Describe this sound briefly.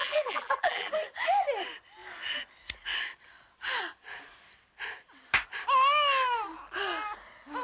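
A woman in labour gasping and crying out in short, breathy bursts of strained breath.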